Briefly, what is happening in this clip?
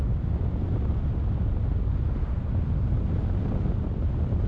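Steady low rumble of wind buffeting the microphone, mixed with tyre and road noise from a car driving at town speed.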